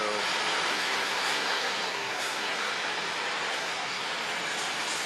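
NJ Transit coach bus running as it pulls across the terminal lot toward a gate: a loud, steady wash of engine and road noise.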